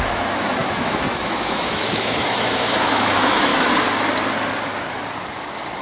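A car passing by on the road: its tyre and engine noise swells to a peak a little past halfway and then fades away.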